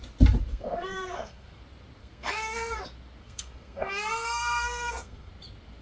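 A cat meowing three times, each a clear pitched meow, the last one the longest, with a single thump just before the first.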